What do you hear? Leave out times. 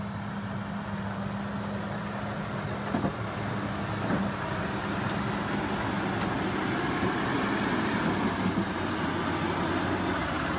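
John Deere 670CH motor grader's diesel engine running steadily under load as the machine passes close, with a rough scraping and grinding of the blade cutting through soil and rock.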